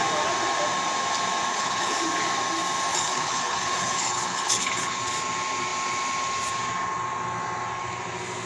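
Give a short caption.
Machine-shop machinery running, a metal lathe with a large fan nearby, making a steady whir with a steady hum.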